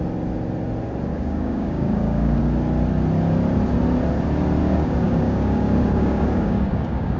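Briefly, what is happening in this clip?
Chevrolet Silverado's 6.2-liter V8 accelerating under throttle, heard from inside the cabin.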